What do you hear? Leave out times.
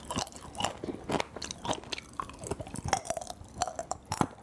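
Close-miked chewing and crunching of popping-candy chocolate, with a dense, irregular stream of small crackles and clicks throughout.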